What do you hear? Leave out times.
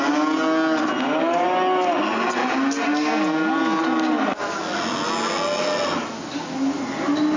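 Many penned cattle mooing and bellowing at once, their calls overlapping without pause.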